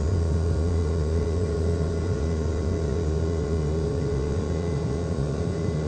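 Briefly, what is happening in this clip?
Steady cabin drone of a Boeing 717's rear-mounted Rolls-Royce BR715 turbofans: a deep hum with a held mid-pitched tone and fainter whining tones over a rushing noise, unchanging throughout.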